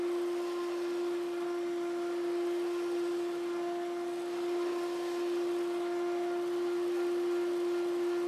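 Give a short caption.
Vintage Fantom Thunder vacuum cleaner motor running with a steady high whine.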